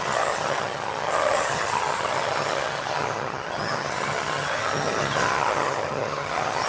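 Electric off-road RC buggies running a race: the whine of their motors rising and falling in pitch as they speed up and brake, over a steady noise of tyres on the floor, echoing in a large hall.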